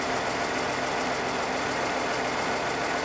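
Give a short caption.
Tractor engine running steadily under hydraulic load while it drives the boom mower's telescoping extension back in.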